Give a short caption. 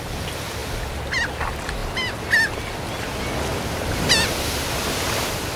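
Seagulls calling over gentle surf washing up a sandy shore.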